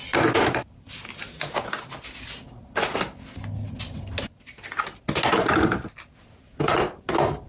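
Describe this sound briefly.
Toiletries and plastic bottles being set down one after another into clear plastic organizer bins in a vanity drawer: short plastic clacks and knocks with silent gaps between, and a few longer stretches of packaging rustling.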